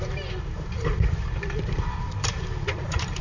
Fisksätra Allé - Samedi midi à l'air de jeu
Svealand, Sverige, 4 May 2013, 14:01